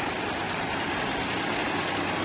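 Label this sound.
tractor engine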